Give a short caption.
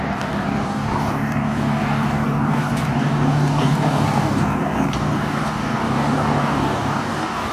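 Chevrolet Silverado single-cab pickup's engine running at low speed with a steady exhaust note as the truck rolls slowly.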